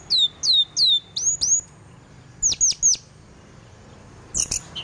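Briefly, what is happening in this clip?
Caged orange-headed thrush singing in the relaxed 'teler' style.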